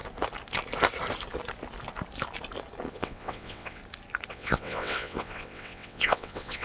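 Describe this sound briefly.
Mouth sounds of eating spicy chicken feet: wet biting and chewing, with many short sharp clicks and small crunches as the skin and cartilage are bitten off the bones.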